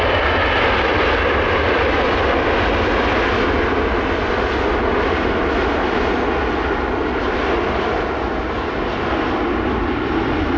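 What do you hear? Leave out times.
Boeing 777-300ER's GE90-115B jet engines on landing approach.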